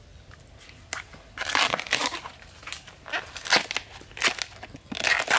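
The outer sheaths of a fresh bamboo shoot being peeled and torn off by hand, in several short bursts of tearing that start about one and a half seconds in.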